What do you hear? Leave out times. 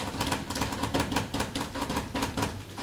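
Quick, irregular soft clicks and taps, like keys being tapped.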